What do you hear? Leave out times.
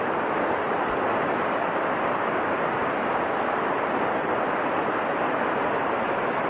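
Mountain stream rushing over boulders and small cascades: a steady, full white-water rush.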